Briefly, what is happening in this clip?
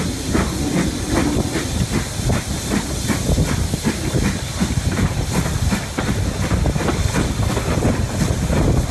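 Steam locomotive pulling away from a station, its exhaust chuffs coming quicker as it gathers speed, with steam hiss. Later the beats blend into the steady running noise of the train on the rails.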